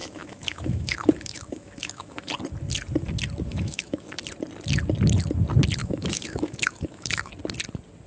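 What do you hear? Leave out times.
Close-miked mouth sounds of eating soft rice noodles soaked in sweet coconut milk.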